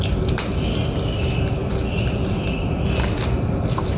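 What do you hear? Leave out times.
Close-up chewing and biting of roti prata, with many scattered sharp mouth clicks and smacks as the flatbread is eaten by hand. A faint steady hum sits underneath.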